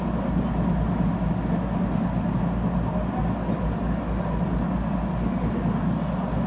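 Boat engine running steadily under way, a constant low drone, with the rushing hiss of water and wind over it.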